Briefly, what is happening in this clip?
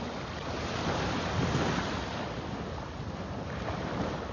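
Small waves washing up on a sandy beach.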